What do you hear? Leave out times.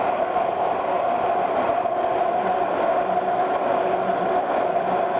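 Hand-held immersion (stick) blender running loudly and steadily with a constant motor whine, held down at the bottom of a tall beaker and whipping egg and refined oil into mayonnaise as the emulsion thickens.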